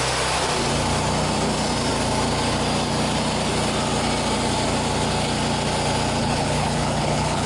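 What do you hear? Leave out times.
Wood-Mizer portable band sawmill's engine idling.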